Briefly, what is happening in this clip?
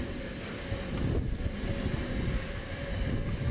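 Container flat wagons of a long intermodal freight train rolling past at speed, with a steady rumble and clatter of wheels on rail.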